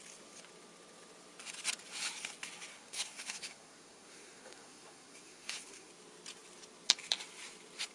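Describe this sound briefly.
Handling noise: scattered light clicks and rustles, with a few sharper clicks, over a steady faint hum.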